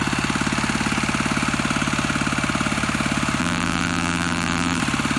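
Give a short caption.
Single-cylinder diesel engine of a two-wheel walking tractor running steadily with a fast, even knocking beat, with the tractor stuck and its wheels dug into dry field soil.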